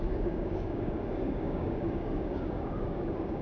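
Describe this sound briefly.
A train running at the station: a steady rumble with a constant low hum that does not change.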